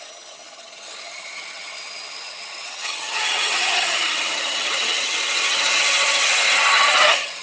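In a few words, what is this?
drill saw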